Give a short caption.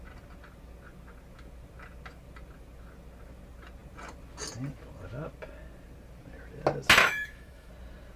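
Small clicks and light metallic taps as fingers handle dial cord against the metal radio chassis and its dial drum and pulleys, a few at a time.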